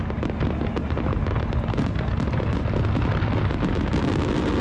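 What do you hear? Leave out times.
Fireworks display.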